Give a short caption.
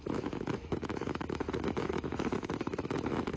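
Fireworks crackling in a rapid, dense stream of pops over a steady low rumble.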